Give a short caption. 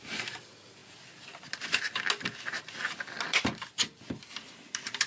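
Fingers handling a hard plastic Fisher-Price shape-sorter cookie jar toy: scattered clicks and taps on its shell and base, with faint rubbing in between.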